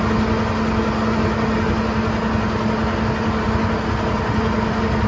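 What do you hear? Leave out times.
Skip loader lorry's diesel engine running steadily, working the hydraulic lift arms that raise a skip.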